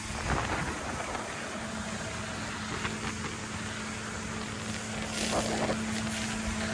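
Yamaha SX190 jet boat running at speed: a steady engine and jet-drive drone under wind buffeting the microphone and water rushing past the hull, growing a little louder in the last few seconds.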